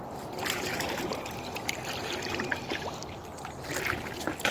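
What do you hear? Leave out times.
Kayak paddle strokes dipping into calm water.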